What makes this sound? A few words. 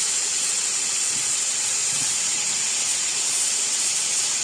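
heat-shrink machine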